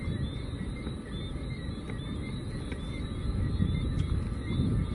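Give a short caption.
A Boeing C-17 Globemaster III's four turbofan engines running at taxi power: a steady rumble with a high hiss over it. Faint short chirps repeat throughout in the background.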